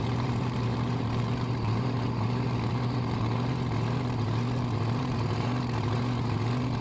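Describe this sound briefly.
Dragster's engine idling steadily and loudly close to the microphone while the car waits.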